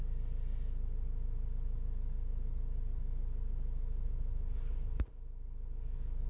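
Vauxhall Vivaro's 2.5-litre turbodiesel engine idling steadily with a low rumble, heard from inside the cab. It runs smoothly after a new EGR valve has been fitted. Near the end there is a single sharp knock.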